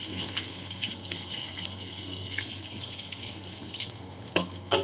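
Cooking oil heating in a wok over a gas burner: a steady hiss with small crackles. Two sharp knocks near the end.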